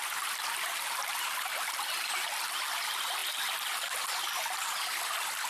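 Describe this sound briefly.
Shallow stream running steadily over a pebbly riffle, a continuous gentle rippling of water.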